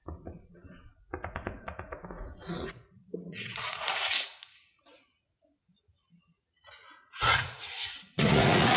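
Soft clicking and squishing of sweet potato and oat dough being pressed into a ring by hand, then a brief papery rustle as the ring is laid on baking parchment. Near the end a much louder sound cuts in.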